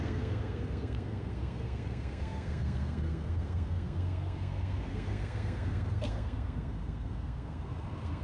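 Road traffic going past over a steady low engine rumble, with one faint click about six seconds in.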